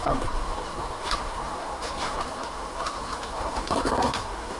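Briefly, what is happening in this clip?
A cardboard shipping box being handled and opened by hand: scattered sharp taps, crackles and rustles of cardboard and packing, a few at a time.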